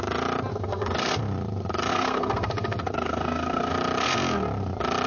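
Suzuki Raider 150's single-cylinder four-stroke engine, fitted with a 28 mm UMA carburettor, running through an AUN aftermarket exhaust and revved in several blips, the pitch rising and falling back.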